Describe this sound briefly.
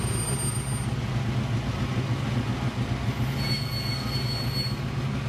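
Engines of classic Alfa Romeo sports cars running as they roll slowly past one after another, with brief high-pitched squeals now and then.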